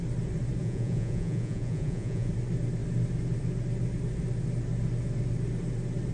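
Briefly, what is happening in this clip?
A steady low hum and rumble at an even level, with three short high chirps.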